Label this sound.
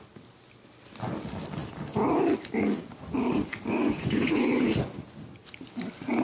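dog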